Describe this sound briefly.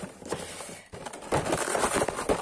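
Handling noises: irregular clicks, taps and light rustling.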